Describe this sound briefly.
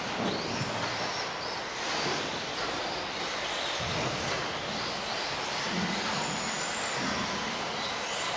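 Several 1/10-scale electric RC off-road buggies racing together: a steady dense whir of motors and drivetrains, with many whining pitches rising and falling as the cars accelerate and brake through the corners.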